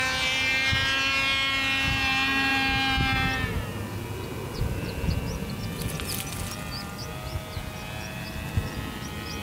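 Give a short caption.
Cox .049 Tee Dee two-stroke glow engine running at high speed in a model airplane in flight, a thin high buzz whose pitch wavers as the plane moves about the sky.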